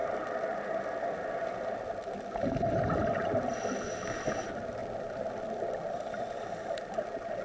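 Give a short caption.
Scuba diver breathing through a regulator underwater: a steady hiss.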